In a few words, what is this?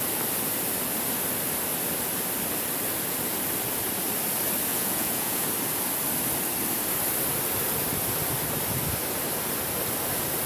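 waterfall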